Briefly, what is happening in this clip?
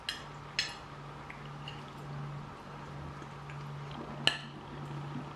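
Knives and forks clinking and scraping on ceramic plates during a meal.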